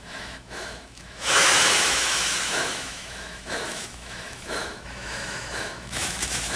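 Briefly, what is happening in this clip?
A man blowing hard into a large plastic bag to inflate it with his breath.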